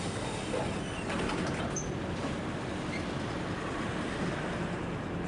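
Mitsubishi city bus under way, heard from inside its cabin with the windows open: a steady run of engine and road noise, with scattered clicks and rattles from the bodywork.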